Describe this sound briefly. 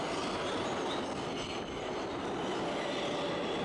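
R188 subway train pulling into an underground station: loud rumble of wheels on rail as the cars pass, with a high whine that holds steady.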